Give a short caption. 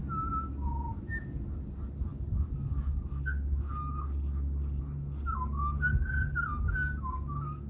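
Pied butcherbird singing clear whistled notes.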